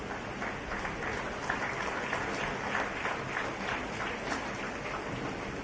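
Audience applauding: scattered claps that fill out into a fuller round in the middle and thin out again near the end.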